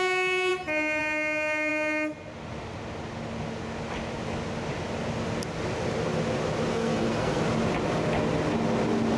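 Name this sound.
train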